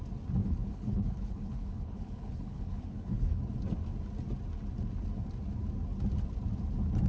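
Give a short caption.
Car driving on a wet road.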